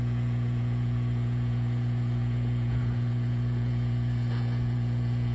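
Handheld heat gun running steadily, its fan motor humming evenly over a rush of air, shrinking heat-shrink tubing onto a crimped wire terminal.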